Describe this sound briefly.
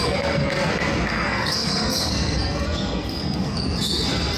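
Basketball game on a hardwood gym court: sneakers squeaking over and over, the ball bouncing, and players' and spectators' voices calling out.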